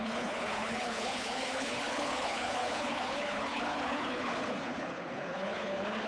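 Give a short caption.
Two dirt-track midget race cars running at full throttle side by side, a loud continuous engine sound whose pitch keeps rising and falling as the drivers lift and get back on the throttle through the turns.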